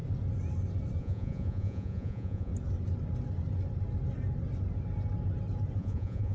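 Outdoor city ambience: a steady low rumble of distant traffic.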